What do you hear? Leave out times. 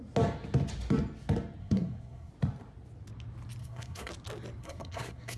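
A toddler's hands slapping and bouncing a large inflatable exercise ball: a quick run of about six thumps.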